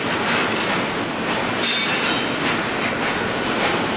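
Union Pacific double-stack container freight train rolling past with a steady rumble of wheels on rail, and a brief high-pitched wheel squeal about two seconds in.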